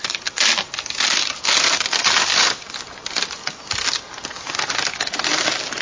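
Clear plastic transfer film crinkling and crackling in a run of short, irregular rustles as it is peeled back off freshly applied plotted vinyl lettering.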